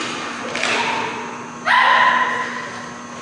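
A dog barking in a large echoing hall: a softer bark about half a second in, then a loud bark a little past halfway, each trailing off in the room's echo.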